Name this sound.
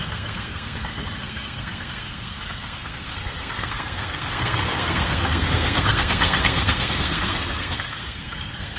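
freight train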